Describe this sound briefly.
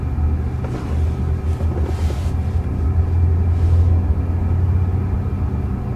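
Cabin sound of a stationary Jaguar I-PACE electric car.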